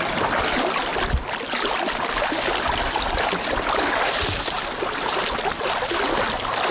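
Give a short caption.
Sea water splashing and rushing against a small boat's hull, an uneven wash of noise with no voices.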